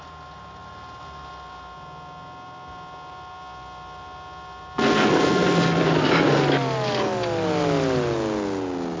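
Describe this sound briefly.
Film soundtrack of vehicle engines revving, their pitch wavering up and down.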